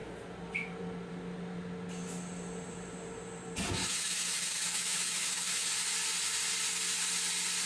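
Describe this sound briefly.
Steady low hum of the railcar, broken by two sudden rushes of loud hiss.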